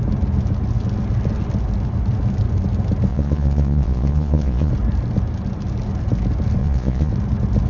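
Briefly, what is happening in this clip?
Steady low road and tyre rumble inside a moving car's cabin on a rain-wet road.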